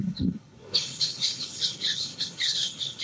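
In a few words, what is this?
bird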